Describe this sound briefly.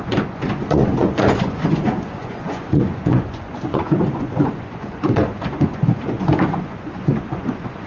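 Goat kids' hooves knocking and clattering on wooden boards as they jump between a ledge, a bench and a box: irregular thuds.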